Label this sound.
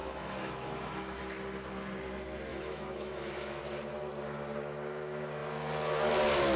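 race car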